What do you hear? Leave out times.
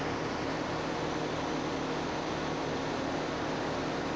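Campbell vertical CNC grinder running under flood coolant: a steady, even rushing of coolant spray and the grinding wheel on the workpiece.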